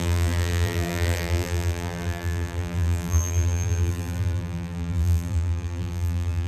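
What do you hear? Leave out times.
Road traffic.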